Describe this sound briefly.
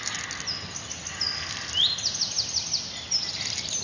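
Small birds chirping repeatedly, with quick runs of notes and short rising calls, over scattered sharp clicks and taps from the cast net and small fish being handled on wet ground.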